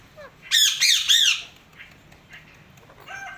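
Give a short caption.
Male Alexandrine parakeet talking and squawking in short bursts of pitched, gliding chatter.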